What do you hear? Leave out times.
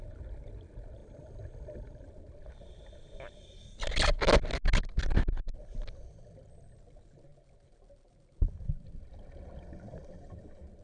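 Underwater audio during a scuba ice dive.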